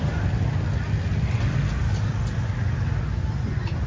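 A steady low rumble of outdoor street noise at a busy market.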